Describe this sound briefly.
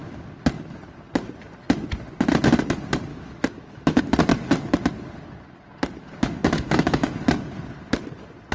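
Daylight aerial firework shells bursting overhead.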